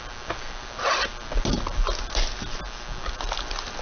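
Plastic shrink-wrap on a cardboard trading-card box crinkling and tearing as it is opened, with a few sharp knocks from the box being handled, the loudest a little under halfway in and again past the middle.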